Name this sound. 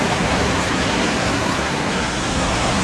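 waterfall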